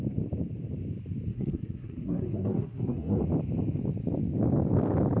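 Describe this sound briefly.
Footsteps and rustling through dry grass.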